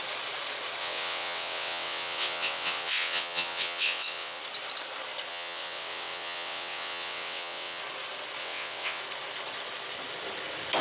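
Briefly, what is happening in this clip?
Browned ground beef and sausage sizzling in a skillet as jarred pasta sauce is poured in and stirred with a wooden spoon.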